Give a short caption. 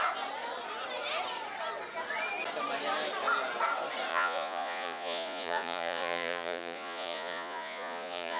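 Crowd of adults and children chattering, a steady mix of many overlapping voices with occasional higher children's calls.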